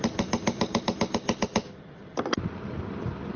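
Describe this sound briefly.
Metal-on-metal tapping as a punch sets a rivet pin in a hacksaw frame's hinged end over a steel block.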